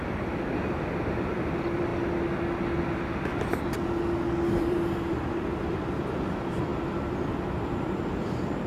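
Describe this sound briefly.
Jet airliner engines running at taxi power: a steady rumble with a held whine.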